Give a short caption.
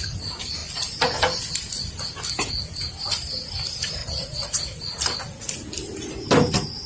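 A steady high-pitched chorus of insects chirping in a fast even pulse.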